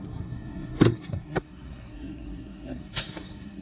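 Three sharp knocks and clatters on the boat, the loudest about a second in, over a steady hum.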